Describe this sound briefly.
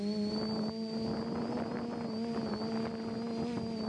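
Multirotor drone's motors and propellers humming steadily on the onboard camera, with a thin high whine above the hum.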